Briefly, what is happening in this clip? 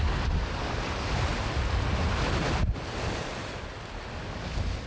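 Wind buffeting the microphone over the steady rush of choppy sea and breaking waves around a sailing yacht under way.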